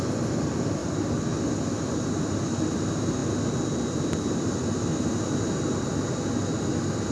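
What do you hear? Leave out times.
Jet engines of a flydubai Boeing 737 airliner running with a steady, even rumble as the aircraft moves along the runway.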